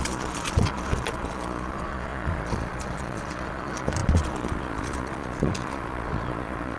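Scattered knocks and clatter as a landed wiper (hybrid striped bass) is handled with a fish grip over the boat's deck, loudest about half a second in and again near the middle, over a steady low hum.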